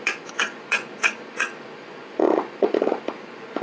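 Finger snaps keeping a beat, about three a second, for the first second and a half, then a brief low vocal sound and a quick rattle of pulses about two and a half seconds in.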